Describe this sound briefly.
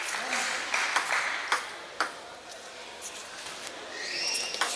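Table tennis rallies: the celluloid ball clicking off the players' paddles and bouncing on the table in quick exchanges, several points played one after another.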